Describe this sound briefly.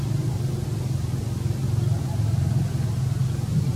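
A steady low rumble, like an engine running nearby.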